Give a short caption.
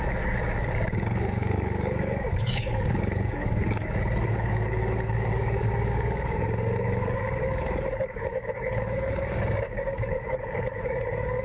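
Go-kart engine running under throttle while lapping an indoor track, its pitch falling as it slows for corners and rising again as it accelerates.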